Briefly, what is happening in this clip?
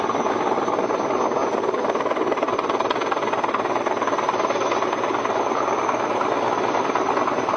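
Sikorsky S-64 Skycrane heavy-lift helicopter hovering close by: a steady, rapid chop of the rotor blades over engine noise.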